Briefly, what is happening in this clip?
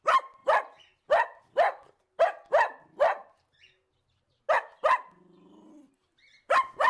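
Coyotes yipping and howling in chorus, many short rising-and-falling calls overlapping. This cuts off suddenly to a dog barking repeatedly, single and paired barks with short pauses between.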